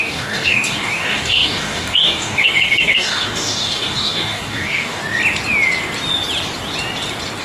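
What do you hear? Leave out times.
Nightingale singing in separate short phrases of rapid repeated notes and whistles, with brief pauses between phrases.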